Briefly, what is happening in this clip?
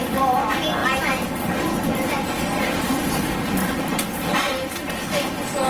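Steady rolling noise heard inside a vintage wooden passenger coach moving along the track: a continuous rumble of wheels on rail, broken by a few sharp knocks.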